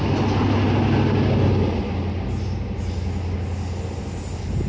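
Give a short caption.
Diesel locomotive engine running as the locomotive moves, a steady low engine note with rail noise.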